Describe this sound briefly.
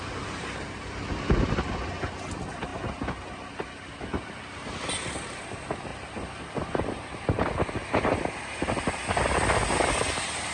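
Auto-rickshaw (keke) engine running with road noise, heard from inside the moving tricycle, with irregular knocks and rattles from the ride.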